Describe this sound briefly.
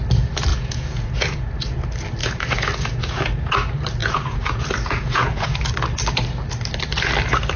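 Silicone mold being flexed and peeled away from a cured epoxy resin tray: scattered soft crackles and small sticky pops as the silicone releases from the resin.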